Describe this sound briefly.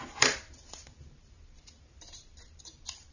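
Plastic parts of a mini desktop vacuum cleaner being handled and fitted together.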